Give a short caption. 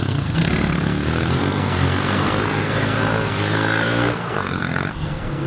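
Pit bike engines revving on a dirt track, the pitch rising and falling again and again as riders work the throttle over the jumps.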